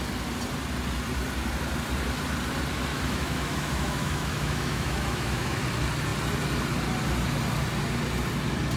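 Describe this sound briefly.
A steady, unbroken low engine drone with a hiss over it, holding the same pitch throughout.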